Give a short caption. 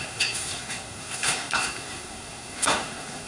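Hard plastic parts of an action figure clicking and clacking as they are handled.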